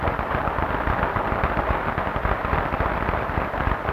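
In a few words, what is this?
applause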